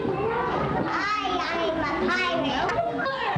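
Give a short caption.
A group of young preschool children talking over one another.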